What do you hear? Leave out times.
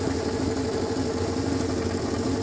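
Ducati Desmosedici MotoGP race bikes' V4 engines running steadily as they warm up.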